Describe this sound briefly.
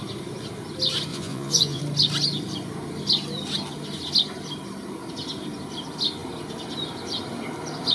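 Small birds chirping.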